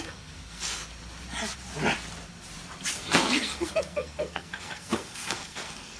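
An English setter play-wrestling with a person on a sofa: a scatter of short dog noises and panting, mixed with brief rustles and knocks of the scuffle.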